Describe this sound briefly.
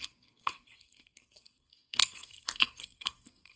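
Close-miked eating sounds: bites into a sauce-glazed roast chicken leg and wet chewing, in clusters of crisp crackling clicks.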